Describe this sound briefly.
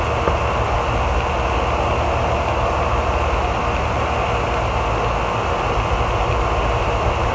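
Garden hose spray nozzle showering water onto freshly seeded soil: a steady hiss, like a soft rain, with a low rumble underneath.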